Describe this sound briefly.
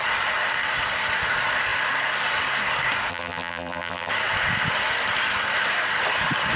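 Garden-scale model train running along its track, heard from on board.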